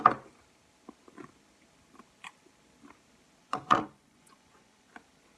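Close-up chewing with the mouth closed: soft wet mouth clicks, with two louder, short mouth noises about half a second and three and a half seconds in.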